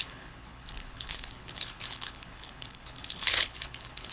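Foil wrapper of a baseball card pack being torn open and crinkled, a run of rustling with a few sharper rips, the loudest near the end.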